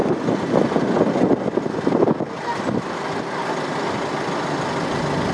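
Steady vehicle engine noise, with gusts of wind on the microphone in the first couple of seconds.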